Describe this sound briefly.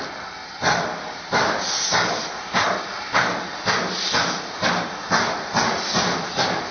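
Steam locomotive working hard as it accelerates.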